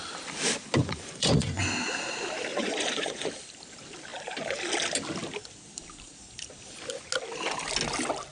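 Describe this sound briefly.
Irregular knocks, clunks and rustles in an aluminum canoe as a caught fish is unhooked and handled.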